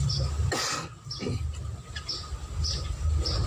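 A person coughs once, sharply, about a second in. Behind it, a bird's short high chirps repeat about every two-thirds of a second over a steady low rumble.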